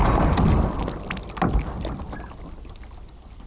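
A water-filled plastic gallon jug burst by a 9 mm air-rifle slug: water splashing and spraying, loud at first and dying away over about a second. A single sharp knock follows a little under one and a half seconds in.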